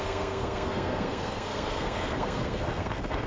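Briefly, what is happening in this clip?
Volvo EWR150E wheeled excavator's diesel engine running steadily with a constant low hum.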